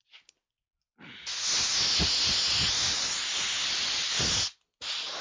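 Compressed-air hose nozzle blowing dust off clothing: one long blast of rushing air lasting about three and a half seconds, then a short blast of under a second.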